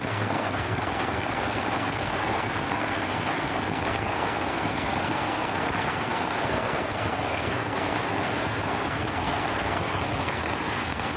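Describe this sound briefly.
A Sinturon ni Hudas firecracker belt, a string of thousands of small firecrackers, going off in a dense, unbroken rattle of rapid bangs.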